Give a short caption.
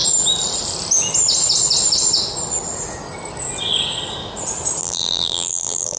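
Songbirds singing.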